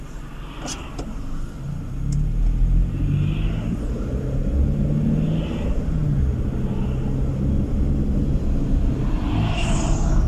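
Car engine and tyre noise heard from inside the cabin while driving, a low rumble that grows louder about one and a half seconds in. About nine and a half seconds in, an oncoming truck passes close by with a brief rush of air.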